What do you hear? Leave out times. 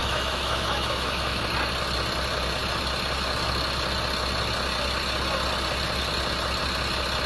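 Heavy diesel engine of a wheel loader fitted with a tyre handler, idling steadily without change in pitch or level.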